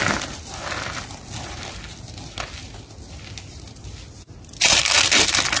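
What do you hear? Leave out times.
Dry, starch-coated soap roses and chips crushed and crumbled by hand: crisp crunching squeezes in quick succession.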